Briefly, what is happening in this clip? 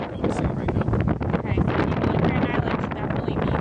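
A man talking, his words indistinct, over a steady rushing noise inside a car.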